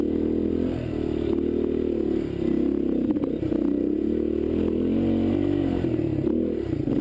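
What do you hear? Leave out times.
Honda dirt bike engine running under load on a rough trail, its pitch rising and falling with the throttle.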